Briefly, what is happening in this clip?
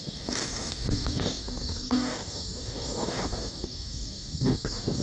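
A steady, high-pitched chorus of insects, with two spells of crunching, rustling footsteps through brush.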